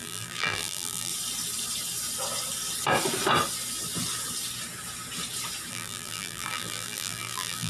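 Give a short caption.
Tap water running into a sink while squid are rinsed clean by hand.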